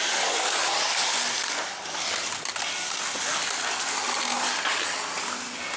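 Skateboard wheels rolling on a concrete bowl, a steady rolling rumble broken by about three sharp clacks of the board hitting the concrete.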